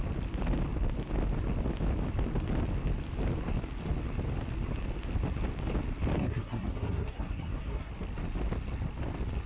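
Wind buffeting the microphone of a camera mounted on a bicycle moving at racing speed: a loud, gusty rush heaviest in the low end, with scattered faint ticks.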